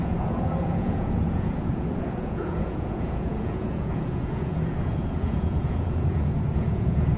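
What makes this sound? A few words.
vehicle engine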